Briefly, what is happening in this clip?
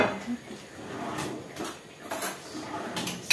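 Dishes and cutlery clinking.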